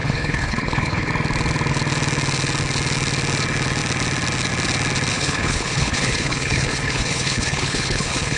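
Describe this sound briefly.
Motorcycle engine running steadily at cruising speed while riding, heard through heavy wind and road noise on a camera mounted down by the front wheel.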